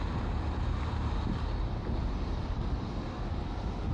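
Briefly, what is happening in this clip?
City street ambience: steady road traffic with vehicles passing and a continuous low rumble.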